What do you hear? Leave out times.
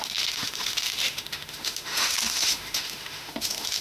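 Small plastic bags of diamond painting drills crinkling as they are handled and laid out on a wooden table, in irregular bursts with short pauses between them.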